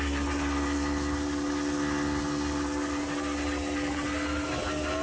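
Outboard motor of a fishing launch running steadily at an even speed, its pitch unchanging, over a low rushing noise.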